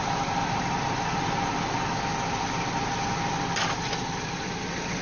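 Car engine running in gear, driving the jacked-up right front wheel of a 2010 Chevy Malibu as it spins off the ground. There is a steady hum with a thin steady whine, and one sharp click about three and a half seconds in. The owner suspects the noise comes from a failing front wheel bearing.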